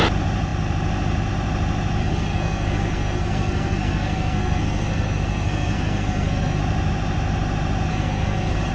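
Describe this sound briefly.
Cessna 172SP's four-cylinder Lycoming engine and propeller running steadily, heard from inside the cabin as an even drone.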